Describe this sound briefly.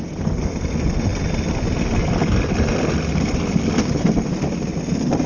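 Luge cart wheels rolling at speed down a wet asphalt track: a steady, loud rolling noise that rises and dips slightly through the bends.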